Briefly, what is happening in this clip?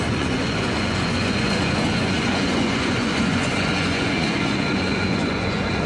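Container freight train's wagons rolling past at speed, a steady rumble with wheels clattering over the rails.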